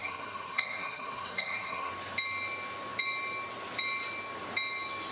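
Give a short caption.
Passenger trains at station platforms.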